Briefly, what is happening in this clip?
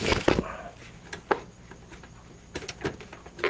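Handling sounds of a SATA power cable being worked onto a hard drive inside a computer case.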